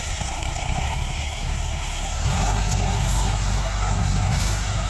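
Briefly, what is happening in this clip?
Diesel tractor engine running under load as it hauls a heavily loaded sugarcane trailer over field stubble.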